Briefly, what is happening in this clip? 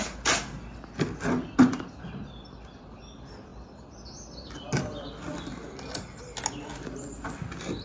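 Bricklaying by hand: a steel trowel scraping and clinking on bricks and lime mortar, with scattered sharp knocks as bricks are picked up, set on the bed and tapped down.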